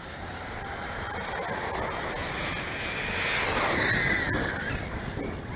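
Radio-controlled model cars running on brick paving, one passing close: motor whine and tyre rumble swell to a peak about three and a half seconds in, then fall away.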